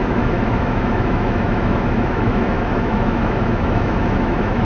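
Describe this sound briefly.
Car being driven at a steady pace: even tyre and engine noise with a low hum underneath.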